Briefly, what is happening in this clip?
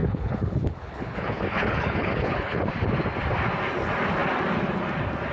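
Engine noise of a formation of display aircraft flying overhead.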